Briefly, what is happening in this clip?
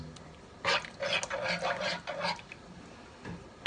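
Wooden spatula scraping and knocking against a metal wok as coconut milk is stirred into sautéed garlic and aromatics, in irregular strokes over a light sizzle.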